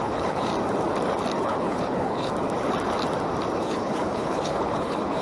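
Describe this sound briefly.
Steady rush of surf and wind, with faint scattered light ticks from a spinning reel being cranked to bring in a hooked fish.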